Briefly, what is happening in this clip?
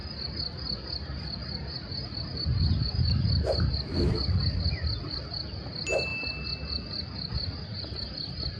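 Meadow insects chirring in a steady, fast pulse.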